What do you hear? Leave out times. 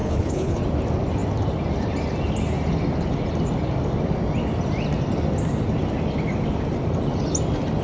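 A red-bellied woodpecker's bill knocking into a bowl of seed and suet, a few sharp, irregular clicks. Under them is a steady outdoor background hiss with faint, short bird chirps scattered throughout.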